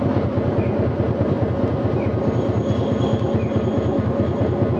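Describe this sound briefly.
Tosaden Kotsu 700-series streetcar running along the line, heard from inside the car.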